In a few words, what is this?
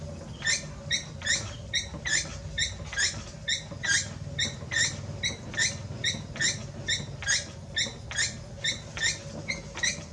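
potter's wheel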